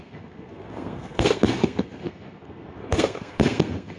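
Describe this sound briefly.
A 38 mm F3 firework battery, a Funke Gigant Palms cake, firing shot after shot.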